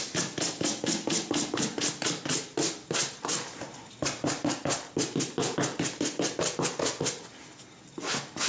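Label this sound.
brush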